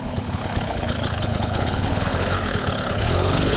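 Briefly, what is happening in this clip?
Enduro dirt bike engine running under riding, revs rising and falling.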